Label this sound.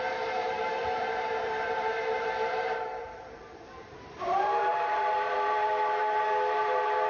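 train horn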